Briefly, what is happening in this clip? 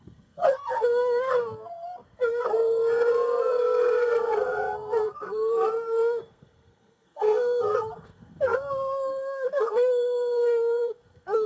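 A pack of hunting hounds baying on the hunt: long, drawn-out howling calls, several voices overlapping at times.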